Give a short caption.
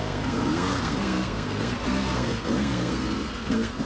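Engine of a new vehicle being driven during its break-in. Its pitch rises and falls again and again as the throttle and speed change, over steady rumbling road and wind noise.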